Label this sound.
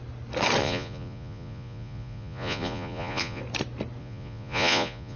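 clatter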